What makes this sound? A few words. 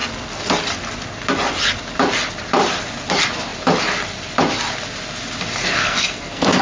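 frying food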